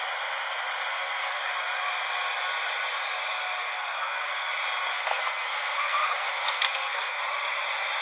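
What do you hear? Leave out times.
A JCB tracked excavator working.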